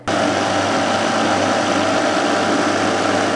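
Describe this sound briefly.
A click.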